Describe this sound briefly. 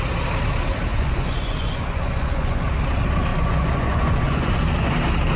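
Truck's diesel engine running with a steady low rumble that grows gradually louder.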